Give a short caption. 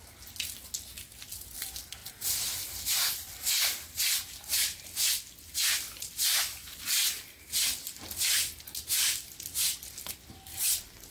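Straw broom sweeping water across wet concrete.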